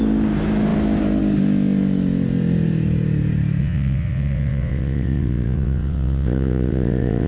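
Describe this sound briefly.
2020 Kawasaki Ninja 400's parallel-twin engine heard from on board, its revs rising and falling over and over as the bike accelerates and rolls off through the corners.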